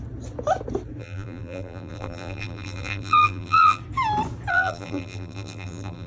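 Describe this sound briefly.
Young puppy, about four weeks old, whimpering in short high cries.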